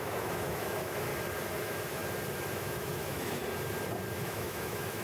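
Steady, loud drone of heavy industrial machinery, with a faint constant high whine running through it.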